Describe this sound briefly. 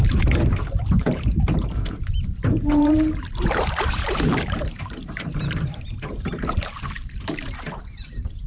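Fishing net being hauled by hand over the side of a wooden boat: irregular splashing and sloshing water with knocks and rattles against the hull.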